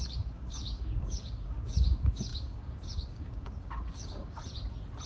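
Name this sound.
bird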